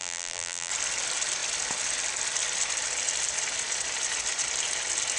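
Steady hiss of steam from water heating in an open Ninja Cooking System pot, with a couple of faint clicks as silicone cupcake cups are set on its wire rack.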